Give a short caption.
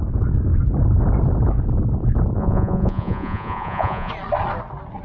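Water sloshing and splashing against a sea kayak's hull as a swimmer in a drysuit works through a paddle float self-rescue, hooking a heel into the cockpit and hauling himself up onto the back deck.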